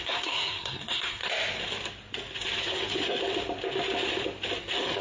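Mung bean sprouts being pulled out of a cut-open plastic bottle into a stainless steel colander: the plastic crinkles and rustles, with many light clicks and knocks throughout.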